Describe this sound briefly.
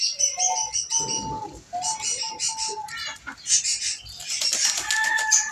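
Backyard chickens and other fowl calling.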